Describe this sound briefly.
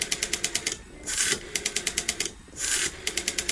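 Western Electric No. 4 rotary dial on a 202 desk telephone dialing a number.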